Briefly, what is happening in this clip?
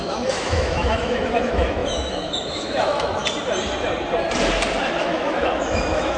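Reverberant sports-hall bustle of indistinct voices and shouted calls, broken by scattered sharp knocks of a ball striking bat and floor.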